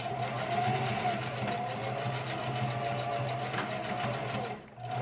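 Electric sewing machine running fast and steadily, stitching curly hair wefts onto a wig. It stops briefly about four and a half seconds in, then starts up again near the end.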